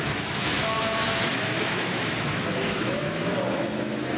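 Several demolition derby cars' engines running and revving at once, a loud, unbroken din with pitches that rise and fall.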